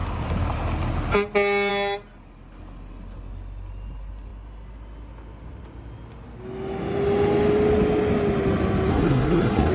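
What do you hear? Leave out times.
Heavy trucks passing with air horn honks.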